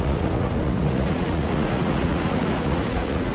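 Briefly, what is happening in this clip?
Loud, steady rushing noise of heavy rain and flowing floodwater, with wind on the microphone.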